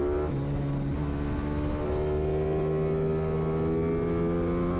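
Small racing motorcycle's engine running hard at high revs under way. Its pitch dips briefly about half a second in, then climbs slowly.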